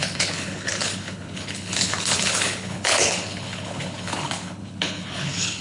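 Small cardboard toy box and plastic packaging being handled: light, scattered clicks, rustles and crinkles, with a sharper tap about three seconds in.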